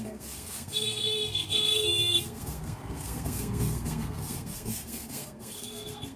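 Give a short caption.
Repeated scraping strokes of a metal blade on the wooden harmonium case, along the inlay border strip.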